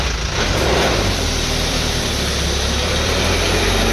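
Loaded six-wheel Tata truck's diesel engine pulling under load as it passes and drives away, a steady low drone that grows louder about a second in, with a faint high whistle slowly rising in pitch.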